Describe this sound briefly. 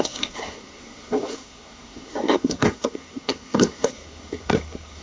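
A small cardboard box being picked and pried open by hand: irregular scratching, crackling and small knocks with short pauses between them.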